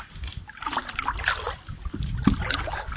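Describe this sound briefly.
Sea water lapping and trickling around a small dinghy's hull where it rests against rocks, with wind rumbling on the microphone.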